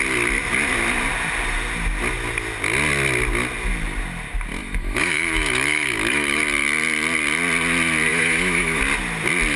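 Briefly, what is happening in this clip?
KTM motocross bike's engine, heard on board, revving up and easing off again and again as the rider works the throttle and shifts on a dirt track. The pitch climbs and drops repeatedly.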